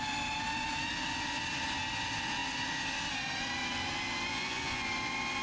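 Small FPV quadcopter's brushless motors whining steadily at near-constant throttle while it hovers. The pitch dips slightly about three and a half seconds in.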